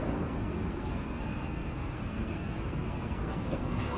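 Steady low rumble and hiss of outdoor noise, with no distinct events.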